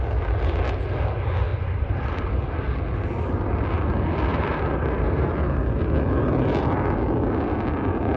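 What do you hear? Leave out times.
Jet engines of Thunderbirds F-16 fighters in flight.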